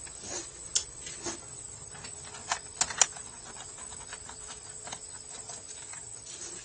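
A few sharp small clicks and taps from a screwdriver working loose a tight screw on the carriage motor of an Epson L360 inkjet printer, the loudest cluster about two and a half seconds in.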